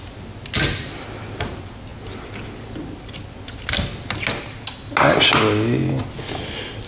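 Scattered sharp metal clicks and taps as lock ring pliers open the snap ring on a Bilstein 5100 shock body to move it up one perch groove. A short grunt-like vocal sound about four and a half seconds in is the loudest part.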